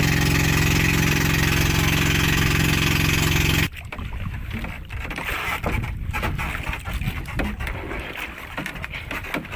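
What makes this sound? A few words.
boat engine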